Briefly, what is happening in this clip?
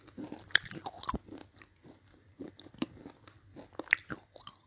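Close-up crunching and chewing of red slate-pencil blocks, miked by an earphone microphone held at the mouth: an irregular run of sharp, dry crunches, a few much louder than the rest.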